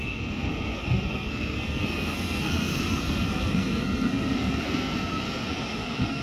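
South Western Railway electric multiple-unit train pulling out of the station and accelerating past, wheels rumbling under a slowly rising traction-motor whine.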